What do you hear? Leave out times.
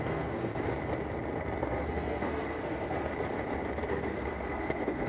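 Long March 7 rocket's kerosene-fuelled YF-100 engines firing at liftoff and during the climb: a loud, steady rocket-exhaust noise.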